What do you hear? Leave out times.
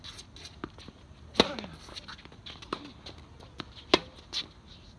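Tennis rally.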